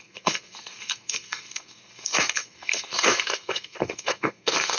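Packaging being opened by hand, rustling irregularly, with two louder bursts a little after two seconds and about three seconds in.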